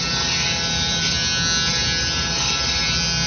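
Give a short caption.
Electric foil shaver running steadily while being drawn over the face and chin, a constant motor tone with a high hiss of the cutters.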